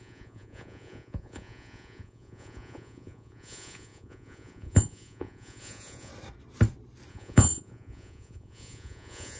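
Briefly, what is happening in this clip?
A damp cloth rubbing over the underside of an antique rotary telephone, with scattered sharp clicks and knocks as the phone is handled and shifted.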